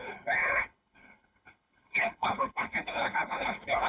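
Audio of a television programme heard through the TV's speaker: a short burst, about a second of silence, then a run of quick, choppy sounds.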